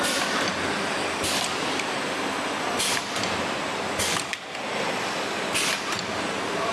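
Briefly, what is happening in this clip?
Semi-automatic tube filling and sealing machine running, a steady mechanical noise broken by repeated sharp clacks of its moving parts.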